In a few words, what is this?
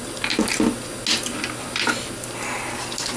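pouring liquid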